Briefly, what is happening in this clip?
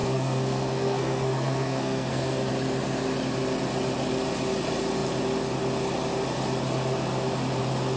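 Engine of an Exmark 48-inch Turf Tracer walk-behind mower running steadily under load while mowing grass.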